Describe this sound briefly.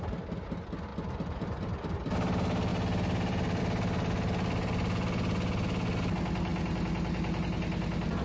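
A small boat's engine running steadily with the boat under way, its hull throwing up a wake.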